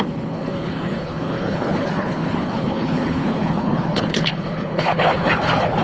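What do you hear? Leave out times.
Handling noise.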